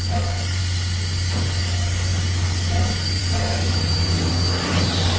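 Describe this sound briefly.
Reading & Northern 2102, a 4-8-4 steam locomotive, hissing steam with a steady low hum beneath, growing steadily louder.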